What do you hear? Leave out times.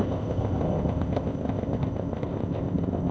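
Wheels of a rolling suitcase rattling and rumbling over paving stones in a continuous clatter.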